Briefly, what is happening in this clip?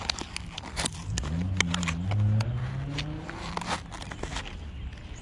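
Irregular clicks and rustles of fishing gear being handled, including a clear plastic lure packet, over a low steady rumble.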